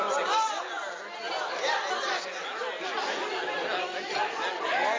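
Many people talking at once: overlapping chatter of a crowd of voices.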